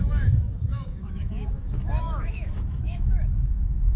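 Several short, high-pitched shouted calls from people at a youth baseball game, over a steady low rumble.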